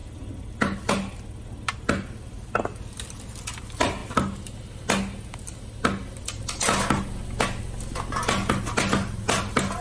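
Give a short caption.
Aluminium drink cans crunching and popping one after another as a car tyre rolls over them and crushes them, bursting them open so the soda spills out.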